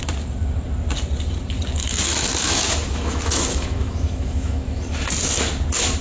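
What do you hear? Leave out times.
Black duct tape being peeled off cured fiberglass in a tank's inside corner.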